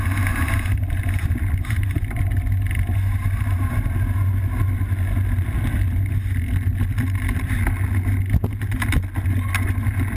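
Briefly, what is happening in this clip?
Cyclocross bike riding a dirt singletrail, heard through a camera mounted on the bike: a steady low rumble of tyres, frame vibration and wind on the microphone.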